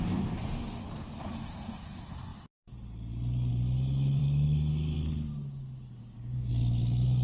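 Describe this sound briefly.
Heavy diesel dump trucks pulling snow-hauling trailers drive past on a wet road, their engines and tyres making steady traffic noise.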